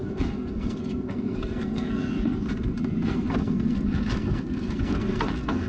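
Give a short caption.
115 hp outboard motor idling steadily over a low rumble of wind and sea, with a few scattered sharp knocks.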